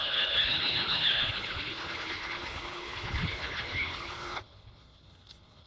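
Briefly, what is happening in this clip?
Cordless drill turning an auger bit down into dry soil to bore a planting hole.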